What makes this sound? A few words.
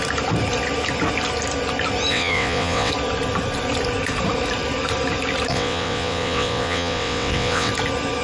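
kitten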